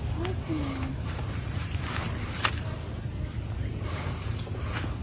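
Insects droning steadily in one continuous high-pitched band, with a faint click about two and a half seconds in.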